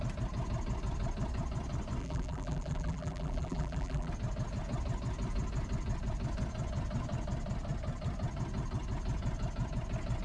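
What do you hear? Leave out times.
Boat engine of a motorized outrigger bangka running steadily at low speed, a loud, close, even chugging that does not change.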